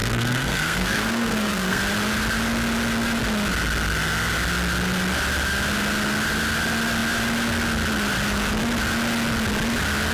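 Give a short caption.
SR20-engined Toyota AE86 drift car's engine heard from inside the cabin at high revs, very loud.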